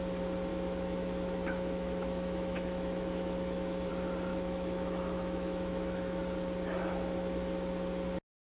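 Steady electrical mains hum with faint hiss and a few faint ticks left on the recording after the speech ends. It cuts off abruptly to dead silence near the end.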